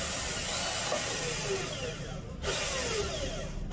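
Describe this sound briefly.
Electric drill with a hole saw cutting a 25 mm hole through a headlight dust cap. It runs in three stretches.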